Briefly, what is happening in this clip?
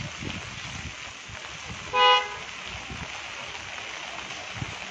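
Steady hiss of rain and wind.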